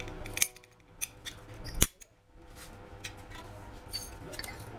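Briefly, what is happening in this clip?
Steel hand-saw blade being worked on a steel anvil block: light metal scraping and clinks.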